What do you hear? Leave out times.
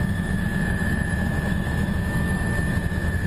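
Helicopter in flight heard from inside the cabin: a loud, steady drone of the engine and rotors with a constant high whine on top.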